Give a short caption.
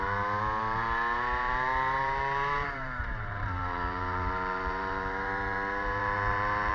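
Stadion S11 moped's 50cc two-stroke engine under way.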